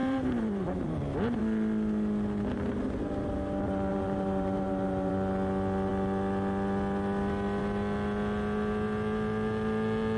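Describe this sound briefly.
Kawasaki ZX-10R's inline-four engine through an SC-Project exhaust under way.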